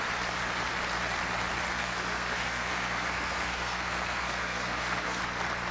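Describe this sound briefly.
Large audience applauding.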